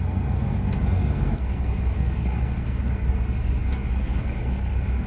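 Kenworth W900 semi truck's diesel engine running with a steady low rumble as the truck drives slowly, heard from inside the cab. Two brief clicks, about half a second in and about three and a half seconds in.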